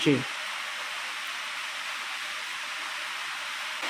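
A short word of speech at the very start, then a steady, even hiss of background noise with nothing else in it.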